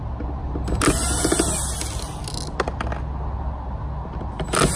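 Cordless drill/driver backing out the screws that hold an ultrasonic humidifier's transducer and circuit board, in two short runs: one of about a second and a half starting about a second in, and a shorter one near the end.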